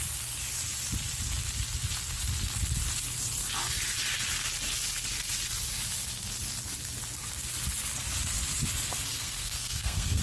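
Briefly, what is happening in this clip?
Ribeye steak sizzling on a very hot ridged cast-iron griddle: a steady frying hiss. Metal tongs scrape the griddle briefly a couple of times as the steak is lifted and turned.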